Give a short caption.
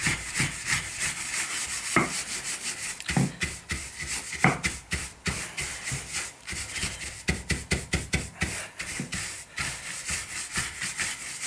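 Soft bristle hand brush scrubbing charred softwood in quick back-and-forth strokes, brushing off the burnt char to bring out the relief in the grain.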